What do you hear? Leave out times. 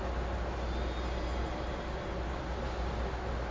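Steady low rumble of a large indoor arena's background noise, with a faint even murmur above it and no distinct events.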